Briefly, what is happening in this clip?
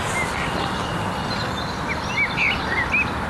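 Outdoor ambience starting suddenly.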